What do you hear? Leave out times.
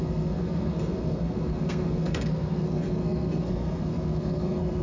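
Steady low rumble and hum inside the cabin of an Airbus A321 on the ground, from its engines and air systems, with a couple of faint clicks.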